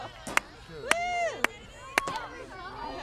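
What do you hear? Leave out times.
Sideline voices shouting and calling out during a soccer game.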